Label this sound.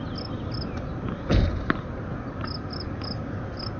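insect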